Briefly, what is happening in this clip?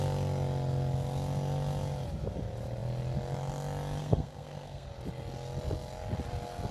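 Polaris Sportsman Touring ATV engine revving.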